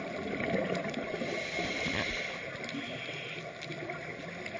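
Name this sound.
scuba bubbles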